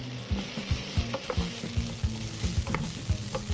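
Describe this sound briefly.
Pork cubes and chopped onion sizzling as they brown in a nonstick frying pan.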